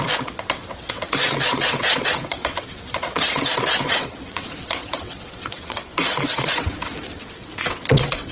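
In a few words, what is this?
spray bottle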